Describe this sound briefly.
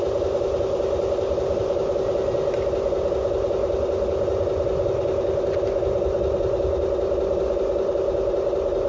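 Steady, even engine-like hum from the radio-controlled excavator and dump truck models, with a low rumble under it and a few faint ticks.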